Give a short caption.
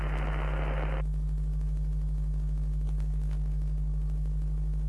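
Steady low electrical hum, like an old television set, broken by bursts of static hiss.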